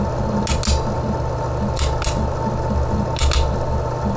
Sound effects > Objects / House appliances
OBJWrite-Blue Snowball Microphone Retractable Pen, Top, Clicking Nicholas Judy TDC
A retractable pen top clicking.
retractable-pen, Blue-Snowball, Blue-brand, click, top